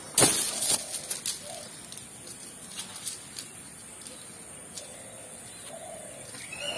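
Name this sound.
elephant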